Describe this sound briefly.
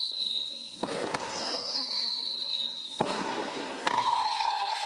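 Magnus 'Midnight Howling' fireworks cake firing a volley of whistling shots.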